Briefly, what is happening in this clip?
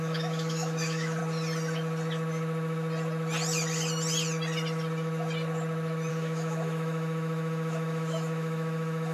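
Steady electrical hum made of several fixed tones, unchanging throughout.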